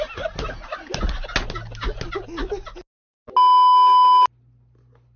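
Men talking and laughing for about three seconds, then cut off. After a brief silence comes a loud, steady test-tone beep about a second long: the 1 kHz tone that goes with TV colour bars, slightly distorted.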